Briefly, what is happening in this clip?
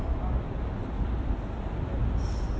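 Steady low rumble of roadway traffic along an airport terminal's curbside road.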